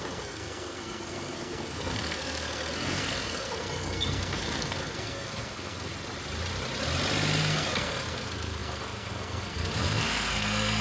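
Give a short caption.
1993 Daihatsu Hijet mini truck's engine running.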